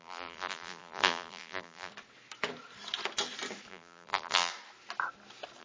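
Hands handling an audio cable with a 3.5 mm to 2.5 mm adapter and a plastic Stackmat timer: scattered small clicks and rustles, with three louder sharp knocks.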